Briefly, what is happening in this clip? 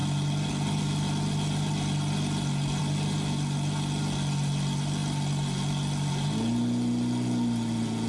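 Car engine running.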